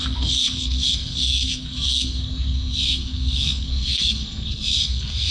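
Insect calling in a steady rhythm, short pulsed chirps about two to three times a second, over a low steady rumble.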